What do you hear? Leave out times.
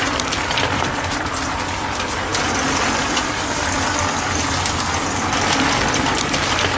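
Small electric motor of a miniature model sand-sifting machine running steadily, driving a bucket conveyor and a shaking mesh sieve, with a low hum under the hiss of sand pouring through the screen.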